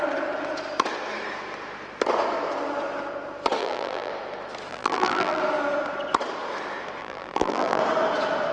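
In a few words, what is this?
tennis ball hit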